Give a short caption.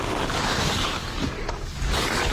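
Plastic bags and plastic wrapping rustling and crinkling as trash in a dumpster is shifted by hand, in two swells.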